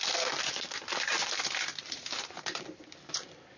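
A trading card pack's wrapper crinkling and tearing as it is pulled open by hand: a dense run of crackles that thins out about two and a half seconds in.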